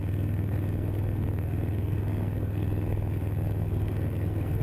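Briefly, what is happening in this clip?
2012 Victory Vegas 8-Ball's V-twin engine running steadily at cruising speed.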